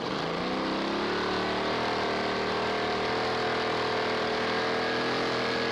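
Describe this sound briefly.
Modified riding lawn mower engine driving through deep snow.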